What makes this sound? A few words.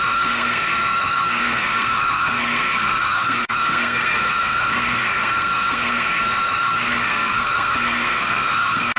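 alarm tone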